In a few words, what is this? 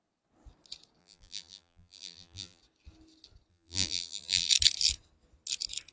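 clothing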